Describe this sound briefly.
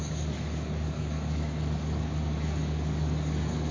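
Steady low hum of city street traffic and engines, with no single event standing out.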